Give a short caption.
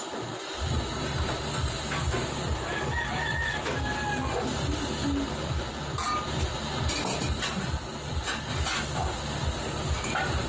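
Steady hiss of a gas blowtorch flame, with sharp clicks and crackles scattered through.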